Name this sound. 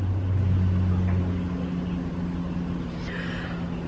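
motor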